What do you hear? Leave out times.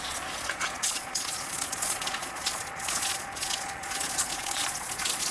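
Two-wheel self-balancing scooter's wheels rolling over broken glass shards, crunching and crackling them into many sharp clicks.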